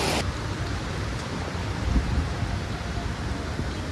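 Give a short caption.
Small cascading waterfall splashing over stacked stones into the river, a steady, even rushing.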